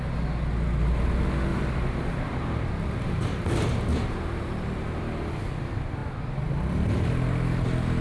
花蓮市果菜市場, Hualien County - Fruit and vegetable market
walking in the Fruit and vegetable market, Traffic Sound, Chat
Binaural recordings
Heping Road, Hualien County, Taiwan, 28 August